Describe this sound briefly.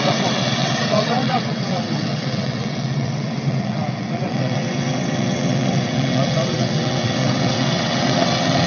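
Small gasoline engine of a motorised drift trike running at steady speeds.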